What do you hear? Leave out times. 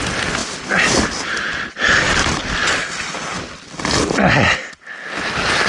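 Snowmobile riding through snow: a noisy engine-and-track sound with wind on the microphone.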